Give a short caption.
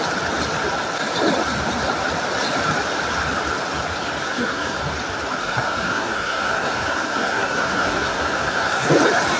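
Fast river water rushing steadily over rocks.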